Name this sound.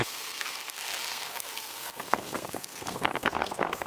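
sizzling syrup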